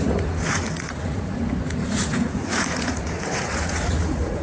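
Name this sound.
footsteps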